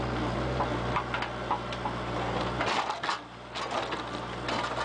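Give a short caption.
Bobcat mini excavator's diesel engine running, heard from inside the cab, with frequent clanks and rattles as the operator works the joystick.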